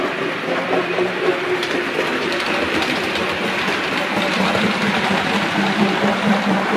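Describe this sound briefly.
Train running on rails: a steady rolling rumble and clatter of wheels on track.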